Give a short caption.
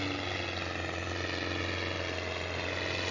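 Belarus 80.1 tractor's four-cylinder diesel engine working under load as it pulls a heavily loaded sugarcane trolley, a steady deep engine note.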